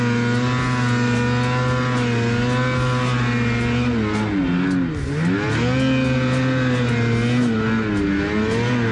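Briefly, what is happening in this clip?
Two-stroke snowmobile engine held at high revs while the sled pushes through deep powder.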